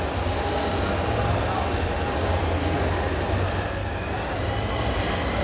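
Radio-controlled scale Caterpillar crawler bulldozer pushing a load of soil, its tracks and drive running steadily with a low hum, and a brief high squeal about three seconds in.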